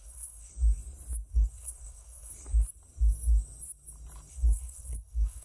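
A chorus of night insects chirping high and fast in a pulsing rhythm, over repeated low rumbling thumps on the microphone.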